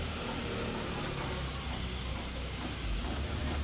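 A steady low rumble, with faint low voices at times over it.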